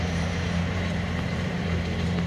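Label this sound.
engine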